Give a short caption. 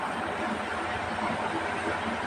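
Steady background noise, with faint soft, wet sounds of idli being mashed into sambar by hand and chewed.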